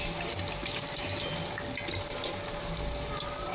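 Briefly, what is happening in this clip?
Batter-coated cauliflower florets deep-frying in hot oil in a kadhai: a steady sizzle with many small crackles and pops as the batter bubbles.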